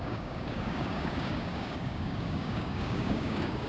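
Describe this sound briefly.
A set of ocean waves surging through a narrow rocky gully: a continuous loud rush of surf.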